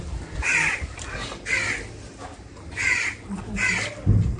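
Crows cawing repeatedly, short harsh calls about once a second, with a dull thump about four seconds in.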